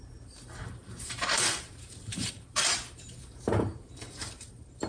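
Steel valves, springs and the aluminium valve body being set down and handled on a steel workbench: a few separate metallic knocks and clacks, the loudest about one and a half seconds in.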